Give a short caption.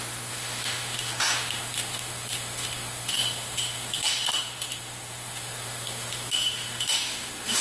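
Steady low hum of the Bridgeport Series I CNC mill's axis drives as the MillPWr 2 control moves the table.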